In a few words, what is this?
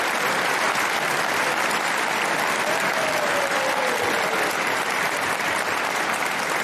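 audience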